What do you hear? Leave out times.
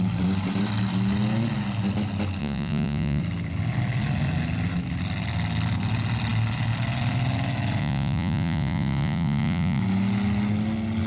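Several compact demolition derby car engines running together. They rev again and again, their pitches rising and falling as the cars accelerate and back off, over a steady low drone.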